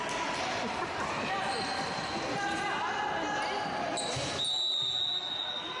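Several voices of players and spectators talking and calling out over one another in an echoing gym hall. Near the end a steady high tone sounds for about a second.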